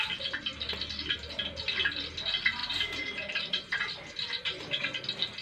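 Banana slices frying in hot oil in an open pan, a steady dense sizzle and crackle.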